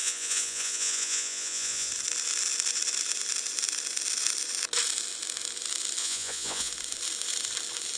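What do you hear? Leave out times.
Stick (arc) welding: the electrode's arc crackles and sizzles steadily as a bead is run on the steel of the truck's rear frame.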